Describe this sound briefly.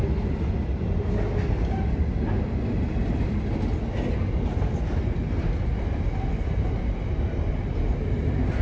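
Loaded container flat wagons of a long freight train rolling past: a steady rumble of steel wheels on the rails, with a few sharp clicks along the way.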